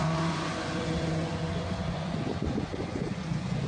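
Ferrari 360's V8 engine running at a steady note as the car pulls away at low speed, loudest at the start. The engine note dies away about halfway through, leaving wind buffeting the microphone.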